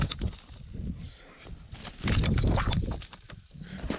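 Handling noise, rustling and knocks from a handheld camera being jostled as someone moves hurriedly through undergrowth. It comes in two loud, rough bursts, a short one at the start and a longer one about two seconds in.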